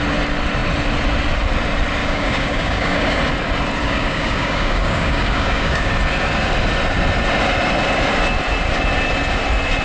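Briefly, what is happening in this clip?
Case IH Magnum 400 tractor's diesel engine working under load as it pulls a 40 ft air drill through the field, a loud steady drone.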